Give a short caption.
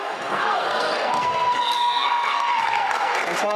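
Players and spectators shouting and cheering in a reverberant gym after a volleyball point is won.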